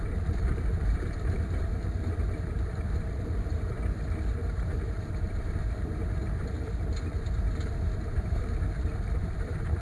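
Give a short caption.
IMT 539 tractor's three-cylinder diesel engine running steadily, pulling a harrow, with a deep, even rumble.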